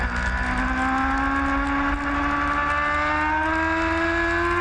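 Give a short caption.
Sport motorcycle engine heard from onboard at track speed.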